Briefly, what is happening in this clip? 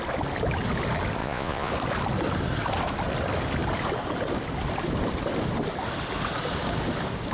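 Small waves lapping and splashing irregularly against shoreline rocks.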